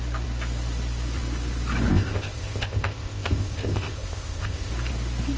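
Cardboard digipack album case being unfolded and handled: faint, scattered light clicks and a soft paper rustle about one and a half seconds in.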